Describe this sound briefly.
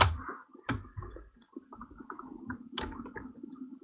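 Typing on a computer keyboard.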